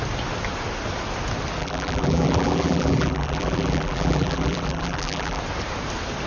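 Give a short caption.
Steady rain falling on a wet street and leaves, with several short low rumbles rising out of it.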